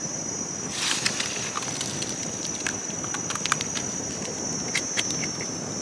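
Dry leaf litter rustling and crackling, then a string of small clicks and snaps, starting about half a second in, as a red brittlegill mushroom is pulled up and its stem base cleaned by hand. A steady high-pitched insect drone runs throughout.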